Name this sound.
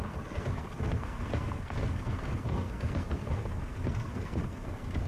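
wind noise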